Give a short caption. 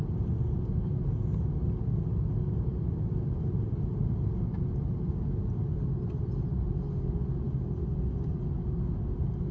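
Airbus A330-300 airliner's jet engines, a steady low rumble with a faint hum.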